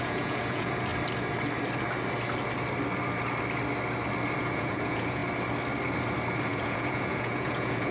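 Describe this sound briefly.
Small electric water pump running with a steady hum while a stream of water pours from a pipe into a plastic bucket and splashes as it fills.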